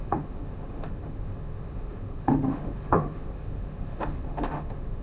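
A handful of short, soft knocks and clicks of a metal cutting blade and hands on a wooden cutting board while trimming a strip of softened kanpyo (dried gourd), the loudest about three seconds in.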